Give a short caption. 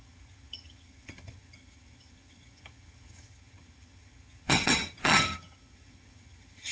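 Scattered light clinks and taps of dishes and kitchen utensils.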